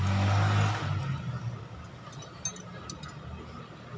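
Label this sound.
wrench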